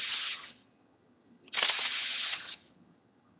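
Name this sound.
vaping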